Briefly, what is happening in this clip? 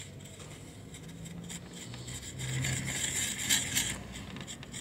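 Wooden stick stirring and scraping a two-part aluminium-powder cold-weld epoxy putty on a hard surface: faint scratching strokes in irregular quick succession.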